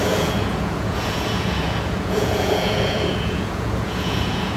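Slow, audible breathing of a person holding a yoga stretch, a few soft breaths in and out.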